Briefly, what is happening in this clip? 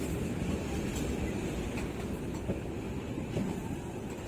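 A diesel-hauled passenger train running close past on the adjacent track. It rumbles, and its wheels clatter on the rails.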